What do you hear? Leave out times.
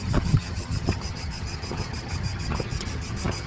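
Insects chirping in a fast, even pulse, high in pitch, over scattered footsteps on a dry dirt path.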